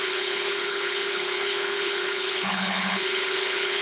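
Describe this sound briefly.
Table saw running while passes are made to cut a 9 mm rebate in wood strips: a steady hum over a hiss.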